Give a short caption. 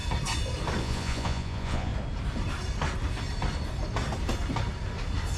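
Freight train's covered wagons rolling past close by: a steady heavy rumble of steel wheels on rail with repeated clatter over rail joints.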